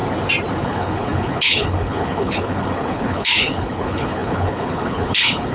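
Sharp metal-on-metal clinks at an even pace, about one a second, alternating louder and softer, over a steady machine hum with a faint high whine.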